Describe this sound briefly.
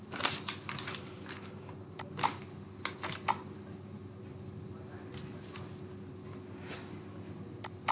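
Scattered clicks of a computer mouse, some in quick clusters of two or three, over a faint steady hum.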